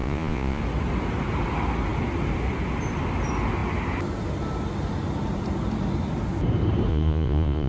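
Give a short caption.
E7 series Shinkansen running, heard from inside the car: a steady rumble and rush of running noise.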